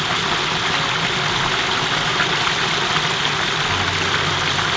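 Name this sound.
water cascade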